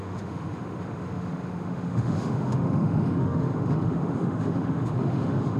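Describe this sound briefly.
Road noise inside a moving car's cabin.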